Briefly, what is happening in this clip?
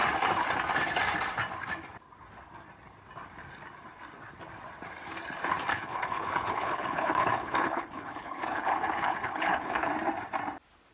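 A weight sled loaded to about 166 lb being dragged over a dirt path, scraping and rattling.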